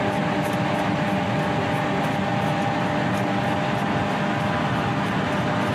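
Steady whooshing noise of a fan or air-conditioning, with a faint constant hum in it.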